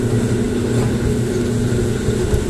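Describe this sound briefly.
Steady hum and rumble of a track-guided kiddie ride car running along its track.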